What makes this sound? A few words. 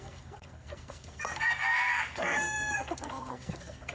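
rooster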